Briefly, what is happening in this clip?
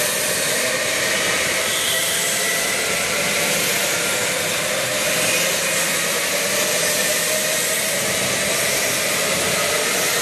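Several electric go-karts racing around an indoor track: a loud, steady din of motor whine, with pitches gliding up and down as the karts speed up and brake through the corners.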